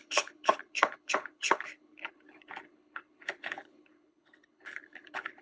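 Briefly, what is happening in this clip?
Hard plastic clicking and tapping as a toy construction truck's drill-and-jackhammer arm is handled.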